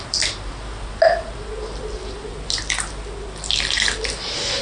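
Water poured from a small ceramic jug into potting soil, trickling and dripping in short, faint spells, with a sharp tap about a second in.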